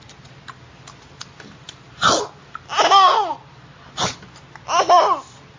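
Baby girl laughing in two loud, high-pitched squealing bursts, each falling in pitch, the first about halfway through and the second near the end, with short sharp breathy sounds before them.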